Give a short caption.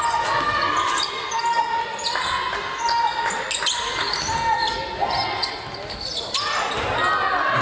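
A basketball being dribbled and bouncing on a wooden court during play, with players and spectators calling out, all echoing in a large sports hall.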